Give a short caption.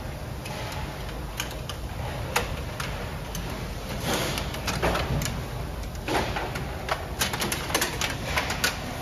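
Irregular clicks, clacks and knocks of hands and tools working the plastic covers and screws of a Konica Minolta bizhub C308 copier during disassembly, over a steady low hum.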